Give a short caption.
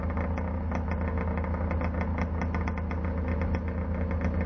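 Suzuki PE 175 two-stroke dirt bike engine running.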